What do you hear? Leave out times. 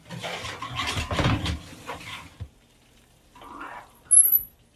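Metal sheet pan clattering and scraping as it is slid onto the oven rack.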